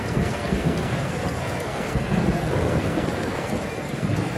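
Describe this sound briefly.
Heavy rain pouring steadily.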